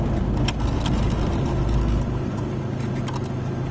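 Car driving, heard from inside the cabin: a steady engine and road hum with a few light clicks. The deep rumble drops away about halfway through.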